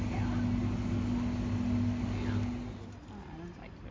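Refrigerated drinks cooler humming steadily, with faint voices in the background; the hum stops suddenly about three seconds in.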